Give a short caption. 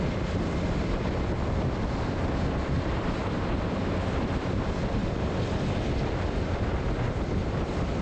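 Motorcycle engine running at a steady cruising speed of about 40 mph, its note held even, under steady wind rush on the camera's microphone.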